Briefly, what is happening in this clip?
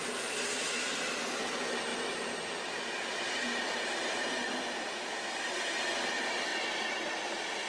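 Intercity train of passenger coaches behind an EP09 electric locomotive rolling past at speed, with a steady rush and rumble of wheels on rail.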